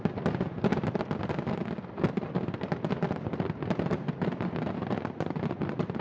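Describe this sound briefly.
Large aerial fireworks display in a dense, continuous barrage: shell bursts booming one on top of another with crackles, and no pause between them.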